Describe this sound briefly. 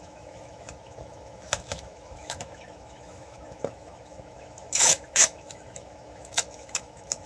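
Duct tape being pulled off the roll, torn into strips and pressed onto the side of a plastic tote.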